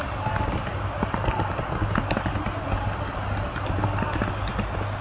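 Computer keyboard typing: scattered, irregular keystrokes over a steady low hum.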